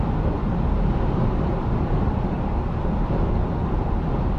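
Steady road and engine noise inside a moving car's cabin, a low, even rumble.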